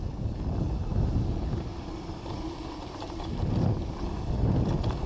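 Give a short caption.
Mountain bike descending a dirt forest trail at speed: wind buffeting the camera microphone over the tyres rolling on dirt and the bike rattling and clicking over bumps, swelling and easing with the terrain.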